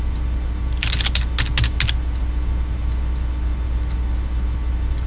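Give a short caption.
Typing on a computer keyboard.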